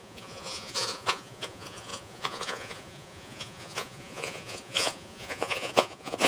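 Handling noise as a metal locket and its chain are laid back into the plastic insert of a small presentation box: irregular clicks, light scrapes and rustles.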